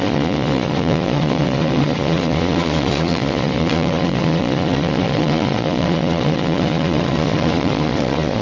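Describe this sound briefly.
Cab interior of a Scania G460 truck under way with a heavy load: its six-cylinder diesel runs steadily over road noise, with a few faint clicks and rattles.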